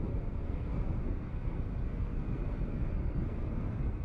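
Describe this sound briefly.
Strong wind buffeting the microphone while riding a Honda CRF250L, with the bike's single-cylinder engine running steadily underneath. The wind noise is a constant rough rush that dominates throughout.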